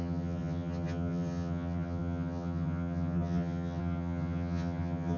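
Electric tram running along its track, heard from the cab: a steady hum with faint whining tones from the traction drive that rise gently in pitch as it gathers speed.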